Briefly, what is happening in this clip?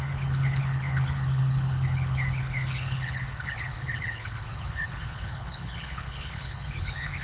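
Rural outdoor ambience: small birds chirping in quick repeated notes over a faint insect buzz.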